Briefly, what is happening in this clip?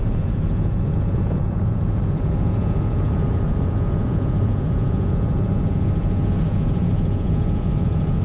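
Small helicopter in flight, heard from inside the cabin: loud, steady rotor and engine drone with a few constant higher tones above it.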